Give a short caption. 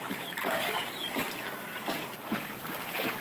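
Water splashing and lapping as dogs paddle across a swimming pool, in small irregular splashes.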